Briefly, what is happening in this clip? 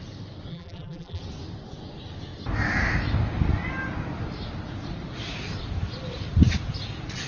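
Outdoor background picked up by a phone's microphone, with crows cawing and scattered sharp clicks.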